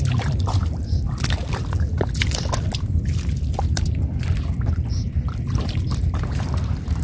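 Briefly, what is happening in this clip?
Hands sloshing and splashing in shallow muddy water while groping for fish: irregular small splashes and wet slaps over a steady low rumble.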